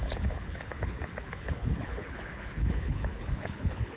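A corgi's paws and a person's footsteps on a paved walkway: small irregular clicks and taps over a low, uneven rumble.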